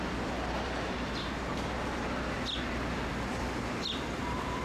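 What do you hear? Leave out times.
House sparrow chirping.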